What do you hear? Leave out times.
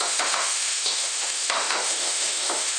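Bean sprouts, carrots and garlic stir-frying in hot oil in a wok.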